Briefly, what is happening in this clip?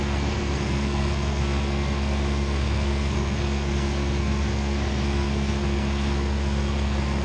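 Cessna 172R's four-cylinder Lycoming piston engine and propeller running steadily in flight, heard inside the cabin: an unbroken hum of several held tones over a constant rush.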